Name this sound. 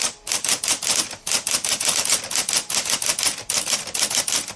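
typewriter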